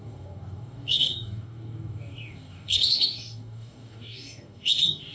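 A kapas tembak bulbul singing. Three loud, sharp phrases come about two seconds apart, with softer chirps between them.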